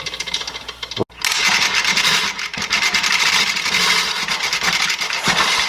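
Giraffe Tools 1/4-inch spring-retractable pressure washer hose reel turning, its latch ratchet clicking rapidly as the hose is pulled out and the reel winds. The clicking breaks off briefly about a second in, then runs on.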